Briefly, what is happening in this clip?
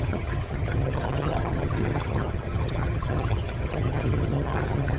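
Wind rumbling on the microphone over water slapping against a small boat's hull, with scattered light knocks.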